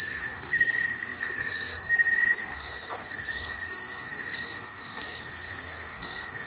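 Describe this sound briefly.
Night chorus of crickets and other insects: steady, high-pitched trilling that keeps on without a break.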